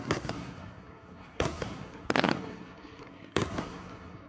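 Aerial firework shells bursting in a salute display: about seven sharp bangs, some in quick pairs, coming roughly every second, each trailing off in an echo.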